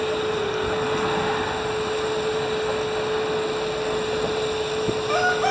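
Butane soldering iron in heat-gun mode running with a steady hum and soft hiss while heating a rubber antenna grommet to soften it. Near the end a chord of steady horn-like tones starts up.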